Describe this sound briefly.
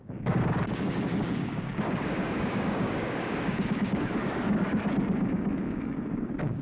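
Battle gunfire on an old film soundtrack: long bursts of rapid machine-gun fire mixed with rifle shots.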